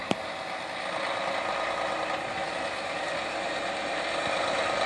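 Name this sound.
dump truck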